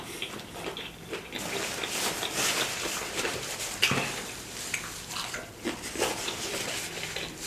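Close-miked mouth sounds of chewing and biting a mouthful of birria taco: crackly, fairly quiet chewing with a few sharper clicks and smacks along the way.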